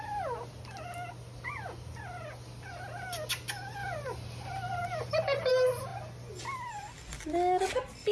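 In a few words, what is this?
puppy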